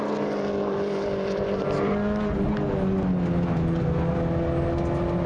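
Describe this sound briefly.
MINI Challenge race car's 1.6-litre four-cylinder engine at racing speed, heard from inside the cabin.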